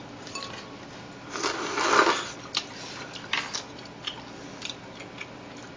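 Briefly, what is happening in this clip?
Eating sounds at a table: light clicks of chopsticks and tableware against plates.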